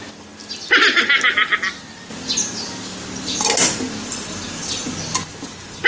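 Small fish set by hand into an empty aluminium rice-cooker pot, giving a few sharp clicks, the loudest about three seconds in. A rapid chirping trill, about a second long, sounds twice: once half a second in and again near the end.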